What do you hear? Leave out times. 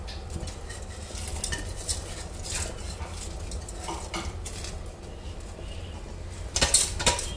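Occasional clinks and taps of a utensil against a stainless steel cooking pot.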